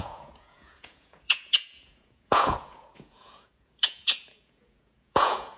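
Fingers snapping at a kitten, two quick snaps at a time, twice. Between the snaps come three louder short bursts, each fading over about half a second.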